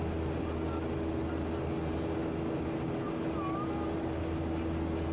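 Airliner cabin noise in flight: a steady, even drone of engines and airflow with a constant low hum and a steady tone.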